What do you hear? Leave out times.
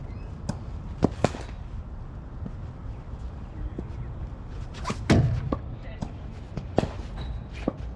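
Sharp knocks of cricket balls striking bats and bouncing on the artificial net pitch, scattered irregularly.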